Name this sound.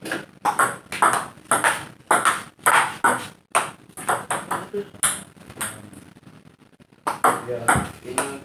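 ping-pong ball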